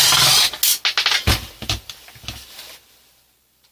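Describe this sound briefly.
A fuse box being taken apart by hand: plastic circuit breakers and metal parts prised and knocked off its steel backplate with a screwdriver.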